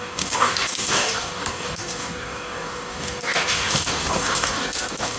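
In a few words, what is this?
dog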